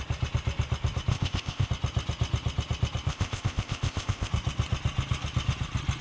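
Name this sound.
engine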